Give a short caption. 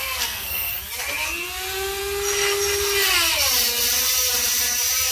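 Corded handheld rotary tool cutting into the edge of a Corvette body panel. It runs free with a steady high whine.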